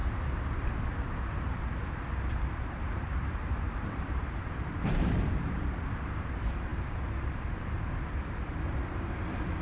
School terrain, Zoetermeer
Electric hum on soundwalk